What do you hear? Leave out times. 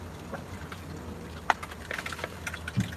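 Raccoons eating at close range: scattered small clicks and crunches of chewing and food being handled, over a steady low hum.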